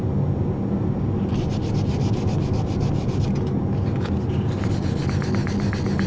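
Very fine sandpaper rubbed lightly over a small spot on a painted wooden icon board, smoothing a raised speck. Two spells of rapid, short back-and-forth strokes, the first beginning about one and a half seconds in and the second a little after the middle, with a few small ticks among the later strokes.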